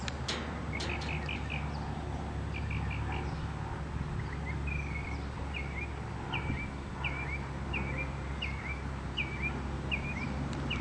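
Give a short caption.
Diesel locomotive engine running with a low steady drone as the train creeps slowly forward.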